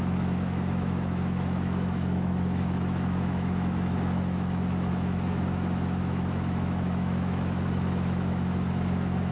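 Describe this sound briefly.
Mobile wood chipper running at a steady speed: a loud, constant engine drone that neither rises nor falls.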